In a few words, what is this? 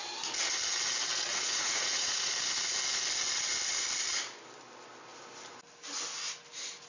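welder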